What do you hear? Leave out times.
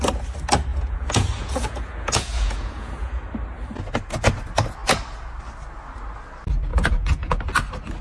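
Hard plastic interior trim of a Volkswagen Passat's centre console clicking and knocking as the switch block and console panels are pressed and snapped into place. The clicks are sharp and irregular.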